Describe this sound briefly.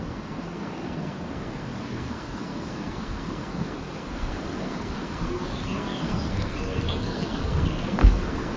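Wind buffeting the microphone over a steady rushing outdoor noise, growing gradually louder.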